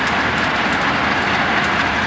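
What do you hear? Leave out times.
Conrail diesel-electric locomotives rolling slowly past, diesel engines running steadily with steel wheels on the rails.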